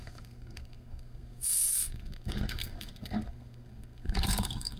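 A carbonated soda bottle being opened: a short hiss of escaping gas about two seconds in, followed by clicks and knocks of the cap and bottle being handled, with a sharp click near the end.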